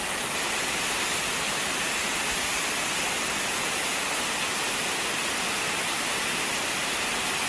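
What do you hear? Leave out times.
Steady, even rushing of a river's open-water rapids, unbroken throughout.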